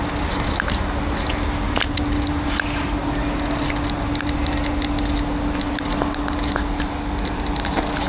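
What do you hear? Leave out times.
Light clicks and rattles scattered through.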